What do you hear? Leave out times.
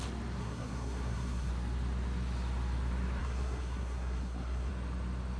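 Diesel engine of a John Deere combine harvester running steadily with a low hum as the combine drives away.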